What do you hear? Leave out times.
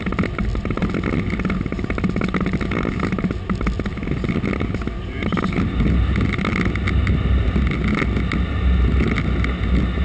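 Cockpit noise of an Airbus A330-200 over the runway while landing: a steady rumble of airflow and engines with many small knocks and rattles.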